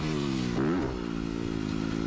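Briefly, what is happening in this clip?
2021 Honda CRF250R's single-cylinder four-stroke engine through a Yoshimura RS-9T titanium exhaust, heard from the rider's helmet while racing a motocross track. The revs rise and drop back over and over as he accelerates, shifts and rolls off for corners.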